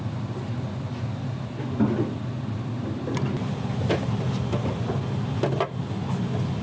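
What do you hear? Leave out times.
Eggs being cracked one after another into a plastic food container.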